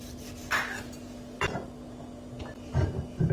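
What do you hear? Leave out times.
Scattered clinks and knocks of small hard objects being handled and set down, about ten in all.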